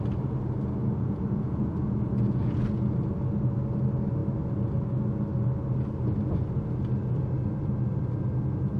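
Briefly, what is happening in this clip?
Steady road and engine rumble heard inside a moving car's cabin, with a few faint clicks.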